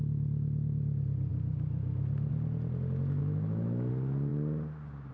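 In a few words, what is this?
car exhaust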